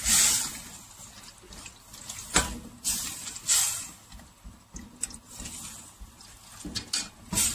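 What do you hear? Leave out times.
Liquid sloshing as a silicone spatula stirs chunks of seafood through a pot of freshly added water and flour-thickened butter.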